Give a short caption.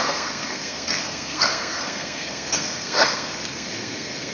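Wet concrete being worked with a screed board and rakes.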